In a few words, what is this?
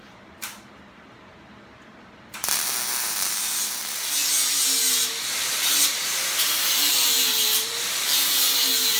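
angle grinder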